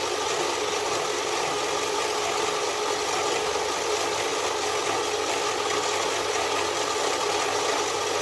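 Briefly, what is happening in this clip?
Bench metal lathe running at a steady speed: an even motor hum with a constant whine that does not change.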